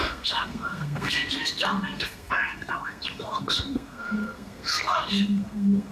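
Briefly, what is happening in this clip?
A boy whispering close to the microphone almost without pause, with only a few brief voiced sounds.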